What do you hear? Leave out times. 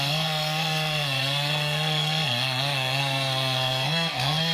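Large two-stroke chainsaw cutting through a thick trembesi (rain tree) trunk.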